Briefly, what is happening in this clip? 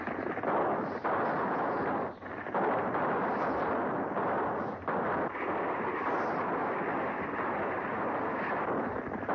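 A group of horses galloping hard in a chase, a dense pounding of hooves with gunfire mixed in, heard on an old, muffled film soundtrack.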